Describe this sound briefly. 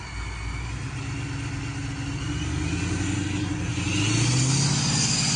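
Car engine idling and being revved several times, each rev climbing in pitch and falling back.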